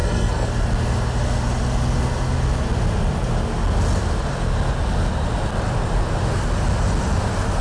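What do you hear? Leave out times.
Steady, loud wind rumble on an action camera's microphone while riding a motorbike at road speed, with the bike's engine and tyre noise underneath.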